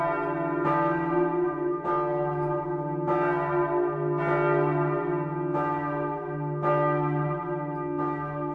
Gembloux, Belgique - Gembloux bells
The Gembloux belfry bells, ringed all together by Emmanuel Delsaute.